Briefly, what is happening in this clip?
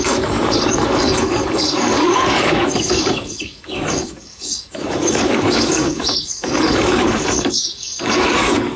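Electric drive of an Absima Yucatan RC crawler whining in stop-start throttle bursts with short pauses as it climbs concrete steps, tyres scrabbling on the concrete.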